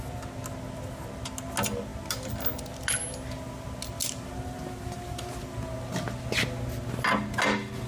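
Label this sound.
concrete saw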